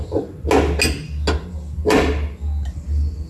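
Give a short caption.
A steel wrench and a brake line fitting being handled against the metal brake bias valve block. Soft taps and scrapes come first.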